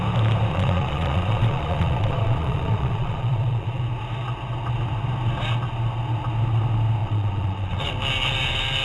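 Engine and wind noise heard inside the cabin of a sports car on track as it brakes hard from speed. The engine note runs steadily and then falls away, with two short sharp sounds a couple of seconds apart in the second half.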